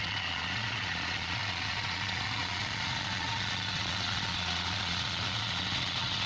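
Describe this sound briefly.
Diesel engine of a forestry machine with a timber-loading crane running steadily, growing louder as it comes closer, with a whine above the engine hum.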